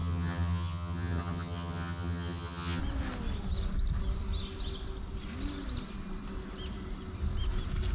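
Outdoor hillside ambience: wind rumbling on the microphone, with many short, high chirps scattered irregularly throughout.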